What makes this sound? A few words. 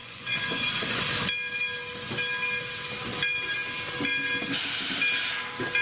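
steam locomotive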